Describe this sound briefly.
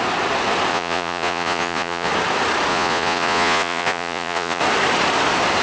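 Approaching diesel-hauled container freight train: a steady noisy rush that slowly grows louder as it nears.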